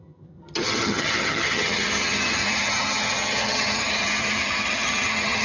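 An Oster countertop blender with a glass jar running steadily as it blends a milk-based smoothie, with a constant motor hum under the noise. It switches on suddenly about half a second in and cuts off suddenly near the end.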